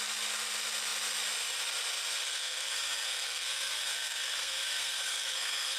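Handheld electric drill with a 3.5 mm bit running at a steady high whine, drilling a pilot hole into a broken motorcycle brake disc bolt.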